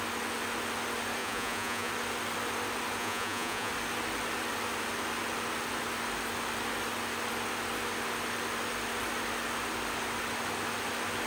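Electric fan running: a steady whoosh of air with a constant motor hum.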